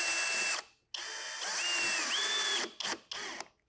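Drill driving a Torx wood screw into a board in several trigger pulls: a run that stops just under a second in, a longer run whose motor whine steps up in pitch near its end, then two short blips.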